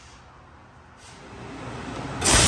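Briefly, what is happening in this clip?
Fiber laser cutting head blowing assist gas through its nozzle while cutting sheet metal.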